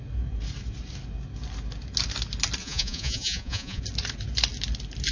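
Foil trading-card pack wrapper crinkling and crackling as it is handled, with dense irregular crackles starting about two seconds in.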